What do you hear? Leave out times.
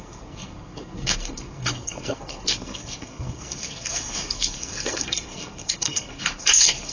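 Two people eating pounded yam and okra soup by hand: scattered short mouth smacks and clicks of chewing at irregular intervals, with quiet stretches between.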